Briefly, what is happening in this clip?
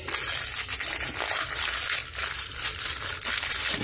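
The wrapper on a roll of washi tape crinkling and tearing as the roll is unwrapped, in a run of sharp crackles.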